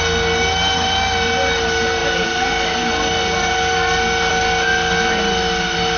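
Glass-bottom tour boat's motor running steadily under way: a low rumble with a constant whine.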